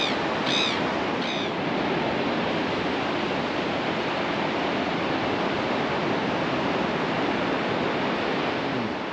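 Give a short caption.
Steady rush of surf breaking on a sandy beach.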